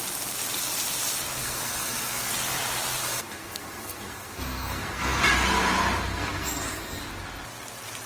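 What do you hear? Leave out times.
Chopped onion.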